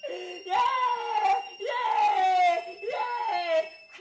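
A voice wailing in three long, high cries, each about a second and falling in pitch.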